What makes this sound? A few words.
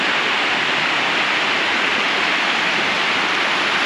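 stream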